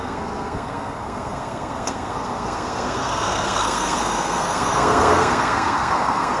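Steady rush of road vehicle noise, mostly tyre and wind noise, growing a little louder, with a brief low engine hum about five seconds in.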